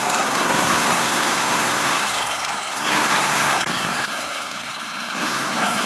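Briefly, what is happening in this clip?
A 2021 Iseki Sanae five-row rice transplanter running as it plants, its small engine and the working planting mechanism making a steady mechanical clatter, rising and falling in loudness as the machine moves past.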